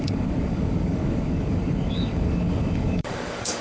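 Low, steady rumble of a car's engine and road noise heard from inside a moving taxi. It cuts off suddenly about three seconds in, giving way to quiet room tone with one sharp click near the end.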